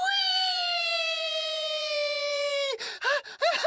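A high-pitched scream held for about three seconds, sliding slowly down in pitch, then breaking into quick pulsing wails.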